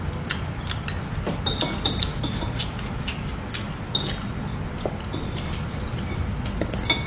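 Spoon and fork clinking and scraping on a plate, with scattered light clicks and taps of utensils while eating. A sharper clink comes right at the start.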